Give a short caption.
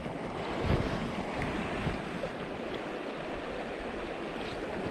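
Shallow river riffle rushing steadily over rocks, with wind buffeting the microphone in irregular low gusts.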